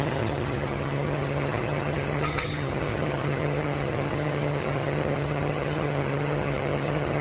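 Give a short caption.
LDH diesel-hydraulic shunting locomotive's engine running steadily.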